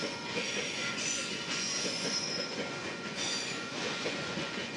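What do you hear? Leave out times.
Freight train wagons rolling through a level crossing, wheels clattering over the rail joints with patches of high wheel squeal, over a steady ringing from the crossing's warning bell.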